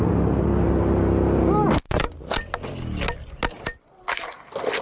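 Sport motorcycle's engine running steadily with wind rush, cutting off suddenly about two seconds in as the bike crashes. A quick run of hard knocks and clatters follows as the camera tumbles along the ground, then a few fainter knocks.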